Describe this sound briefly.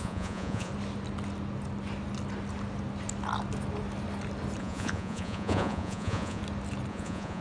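French bulldog biting and chewing a lemon slice held in a person's fingers: scattered short mouth clicks and smacks.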